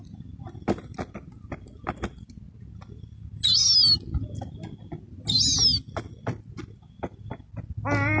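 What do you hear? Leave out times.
Herring gulls calling.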